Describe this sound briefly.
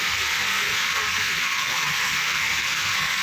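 Steady, even background hiss with a faint low rumble underneath, unchanging throughout.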